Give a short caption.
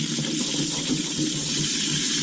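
Milkfish frying in oil in a wok, a steady sizzle with dense crackling.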